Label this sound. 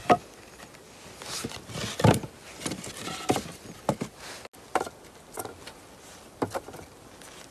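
wooden sticks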